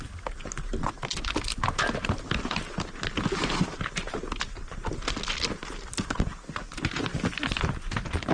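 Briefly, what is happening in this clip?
Dry fodder plants rustling and crunching in a dense, irregular crackle.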